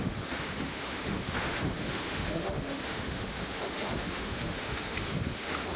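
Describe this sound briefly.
Steady rumbling and rustling noise on the camera microphone.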